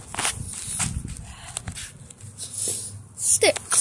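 Footsteps and handling noise on sandy ground: a string of irregular soft clicks and scuffs, with a short voice sound near the end.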